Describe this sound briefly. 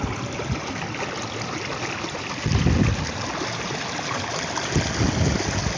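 Shallow burn babbling and trickling steadily over stones, with a few louder low rumbles on the microphone.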